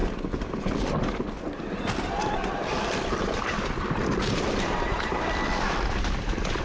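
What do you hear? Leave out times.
Mountain bike ridden down a rocky, loose singletrack, heard from a handlebar-mounted camera: steady noise of tyres crunching over stones and the bike rattling, with wind on the microphone and frequent knocks as it hits rocks.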